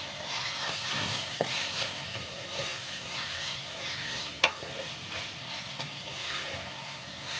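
Onions, tomatoes and green chillies sizzling in oil in a metal kadhai while a cooking spoon stirs them, scraping the pan. A few sharp knocks of the spoon against the pan come through, the loudest about four and a half seconds in.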